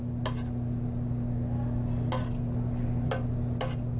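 Metal kitchen tongs clicking against a stainless steel pan, about four sharp clicks spread over the few seconds, over a steady low hum.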